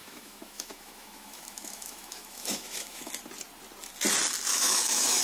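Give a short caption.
Hands handling a cardboard shipping box, scraping and tapping on it.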